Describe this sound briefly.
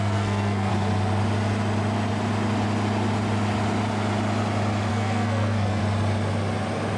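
Cummins NTA-855 six-cylinder turbo diesel of a Ford Versatile 946 tractor running.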